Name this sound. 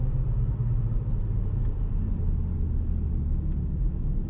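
car engine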